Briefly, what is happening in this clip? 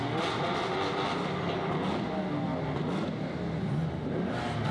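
Sports car engines accelerating hard: an engine note climbs in pitch again and again as it pulls through the gears.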